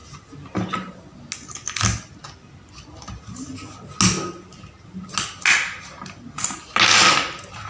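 Scattered clicks and knocks of a motorcycle ignition key lock's metal and plastic parts being handled and pressed together during reassembly, with a louder scraping sound of about a second roughly two-thirds through.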